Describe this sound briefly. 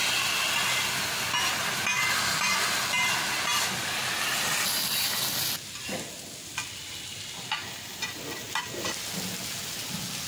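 Food sizzling as it fries in a pan while a spoon or spatula stirs it, with repeated scraping clicks against the pan.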